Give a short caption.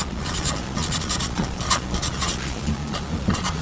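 Felt-tip marker writing on a white board: a faint run of short strokes and scratches.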